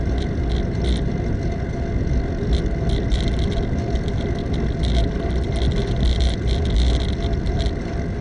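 Riding noise from a bicycle on a paved path: steady wind rush and road rumble on the camera's microphone, with scattered light rattling clicks. A few louder bumps and rattles come about five and a half to six and a half seconds in, as the bike crosses an intersection.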